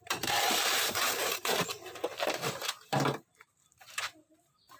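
Steel shovel scraping along the bottom of a metal wheelbarrow as it scoops a soil and river-sand planting mix: one long gritty scrape, then a few shorter scrapes, with only faint scuffs near the end.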